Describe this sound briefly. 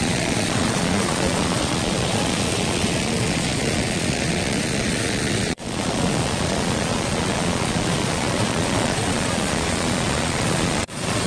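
Steady rush of water from a small waterfall and the shallow stream below it, falling with good force.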